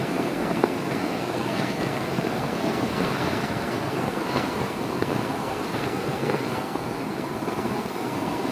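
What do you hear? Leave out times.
Can-Am Ryker three-wheeler cruising along a road: a steady mix of engine and road noise.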